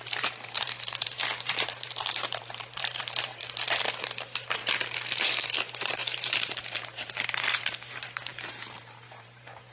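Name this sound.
plastic wrapper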